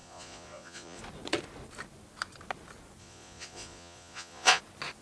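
Small plastic eyeshadow pots being handled: scattered light clicks and taps as lids are opened and pots are picked up and set down, the loudest a little before the end.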